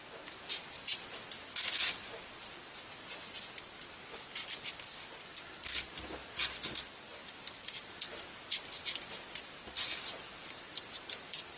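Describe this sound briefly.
Folded paper triangle units of a modular 3D origami model being pushed onto one another by hand. Irregular crisp rustles and small clicks of paper sliding against paper.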